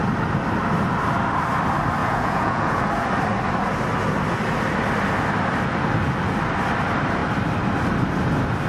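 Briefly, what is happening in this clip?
Steady road noise from inside a car cruising on a highway: a continuous rush of tyres and wind with the engine underneath, unchanging throughout.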